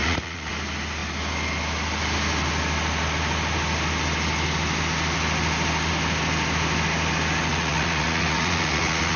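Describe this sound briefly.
Fire truck engine idling with a steady low hum.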